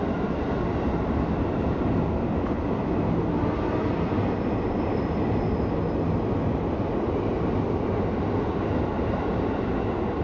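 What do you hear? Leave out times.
Passenger train passing at speed.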